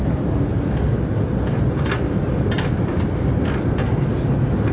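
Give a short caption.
Steady low rumble of a long metro-station escalator running while being ridden upward.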